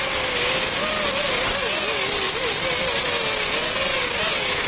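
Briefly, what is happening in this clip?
Eachine Racer 250 quadcopter's brushless motors and propellers whining in flight, the pitch wavering up and down constantly with throttle changes. Heard through the quad's onboard microphone over the analog video link, with hiss and a steady high-pitched tone underneath.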